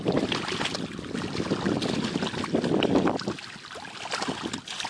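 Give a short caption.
A dense crowd of young snakehead fish thrashing and splashing at the water surface while feeding, a continuous churning splash.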